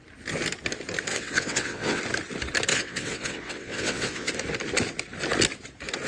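Irregular crinkling and rustling of camping gear being handled.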